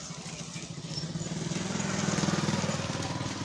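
A motor vehicle's engine passing close by, its rapid low pulsing growing louder to a peak about two and a half seconds in and then starting to ease.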